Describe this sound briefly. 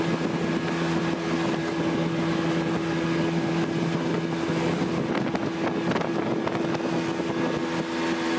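Mini jetboat's engine running steadily at cruising speed, a constant drone that holds one pitch, over the rush of water and wind on the microphone.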